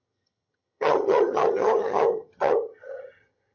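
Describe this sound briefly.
A large dog barking repeatedly in runs of several quick barks with short pauses between them.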